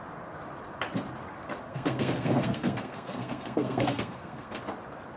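Low animal vocal sounds mixed with scuffling and light knocks, starting about one and a half seconds in and fading near the end.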